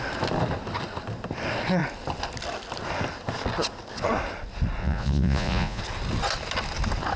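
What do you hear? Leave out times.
Boots shuffling and crunching in snow, clothes rustling and scattered knocks and clicks from gear being handled.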